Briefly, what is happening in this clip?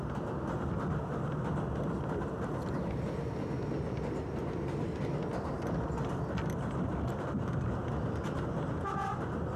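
R62A subway car in motion on elevated track, heard from inside at the front window: a steady, loud rumble of wheels on rails and running gear.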